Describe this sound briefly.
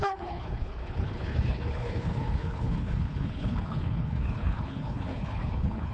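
Electric freight train of container wagons passing on a curve.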